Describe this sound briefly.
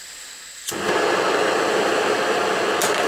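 Gas blowtorch on a screw-on canister: a faint hiss of gas.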